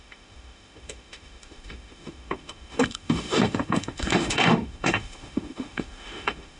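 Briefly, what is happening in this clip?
Loose wooden floor slats in a small boat's hull being handled, knocking together.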